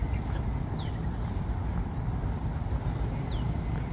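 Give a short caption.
Insects droning steadily at two high pitches, with short bird chirps scattered throughout, over a constant low rumble.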